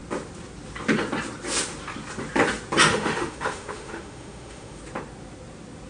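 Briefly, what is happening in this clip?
Scattered short thumps and rustles from a Yorkshire terrier puppy scampering about on and around a yoga mat on carpet, mixed with a person's movements on the mat.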